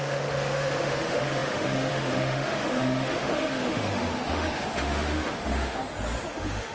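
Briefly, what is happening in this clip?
M35A2 deuce-and-a-half army truck's turbocharged multifuel inline-six engine running hard under load as the truck pulls out of deep mud, a steady engine note.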